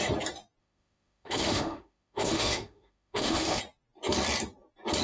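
A freshly rebuilt BSA Bantam B175 175cc two-stroke single being kicked over with its kickstart, about seven kicks roughly one a second, each a short mechanical clatter as the crank spins. The engine does not fire.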